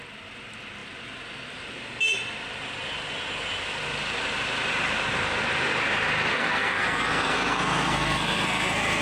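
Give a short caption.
A vehicle passes along the road.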